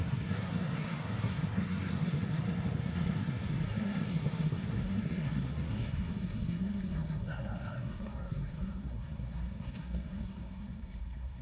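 Jet engines of a Boeing 737 airliner at takeoff power on the takeoff roll: a deep, steady rumble that slowly fades as the aircraft speeds away down the runway.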